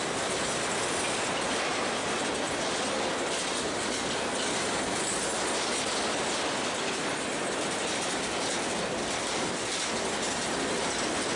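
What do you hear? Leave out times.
Freight train cars rolling past close by: a steady, loud clatter and rumble of steel wheels on the rails that does not let up.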